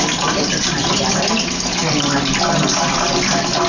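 Aquarium water splashing steadily, the running flow of the tank's filter, with a faint television voice underneath.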